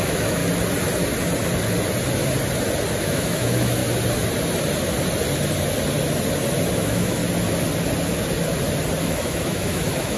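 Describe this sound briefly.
Steady roar of whitewater rapids.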